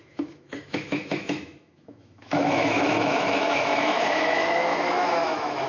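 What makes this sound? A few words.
mixer grinder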